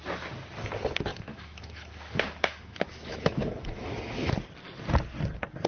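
A person climbing into and settling inside a suitcase: rustling of clothes and fabric against the microphone, with scattered bumps and knocks as she shifts about, loudest near the end.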